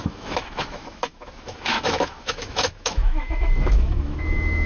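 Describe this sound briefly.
Keys jingling and clicking.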